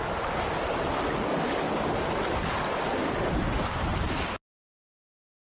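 Rushing, churning water of a grade II river rapid around an open canoe, with wind buffeting the microphone. It cuts off abruptly a little before the end.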